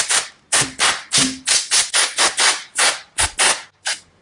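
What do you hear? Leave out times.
Compressed-air duster can sprayed through its straw nozzle onto a dusty motherboard in many short, sharp bursts, one quickly after another. After a pause come fainter water sounds as the board is washed by hand in a tub of soapy water, with a single knock and some louder sloshing.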